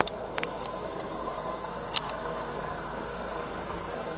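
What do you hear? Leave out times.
Distant helicopter hovering: a steady engine-and-rotor drone with an even, constant pitch.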